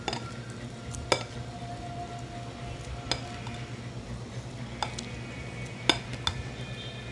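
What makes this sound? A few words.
spoon stirring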